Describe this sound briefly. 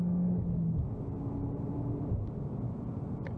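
Peugeot 208 GTi 30th's turbocharged four-cylinder engine, fitted with a Pipercross dry air filter, heard from inside the cabin under hard track driving.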